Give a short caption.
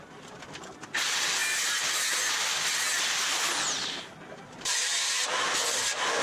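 Angle grinder grinding on a steel frame rail in several long runs, its pitch falling as it winds down between runs.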